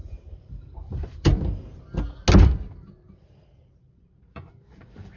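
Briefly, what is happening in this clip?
Knocks and thunks from a boat's wooden cabin door and fittings being handled in a small cabin.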